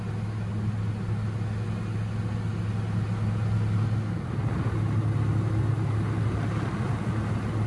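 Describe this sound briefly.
Light seaplane's propeller engine droning steadily in flight, with rushing air.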